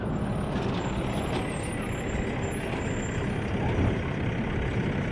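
Automated side-loader garbage truck's diesel engine running steadily as the truck pulls up to the curb beside the bins.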